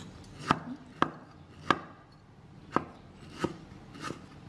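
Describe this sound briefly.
Cleaver slicing lemongrass into thin rounds on a wooden chopping board.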